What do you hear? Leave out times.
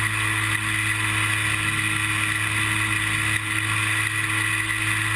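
Model airplane's motor and propeller running steadily at cruising power, heard close up from the plane's onboard camera as a loud, even drone.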